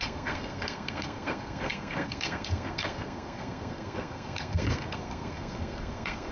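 A large dog's claws clicking on a wooden floor as it paces restlessly, with a couple of heavier thumps about four seconds in.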